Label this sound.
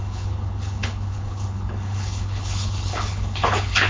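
wallpaper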